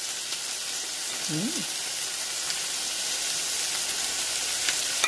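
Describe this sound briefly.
A pot of yukgaejang simmering on the stove with a steady sizzling bubble while a wooden spoon stirs through the soup, knocking lightly on the pot a couple of times.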